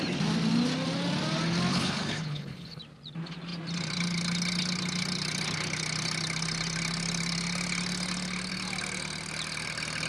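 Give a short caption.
Small van engine starting up and pulling away, its pitch rising as it revs.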